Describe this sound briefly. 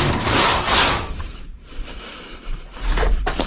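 Cloth rag rubbed back and forth on a combine harvester's painted sheet-metal cover.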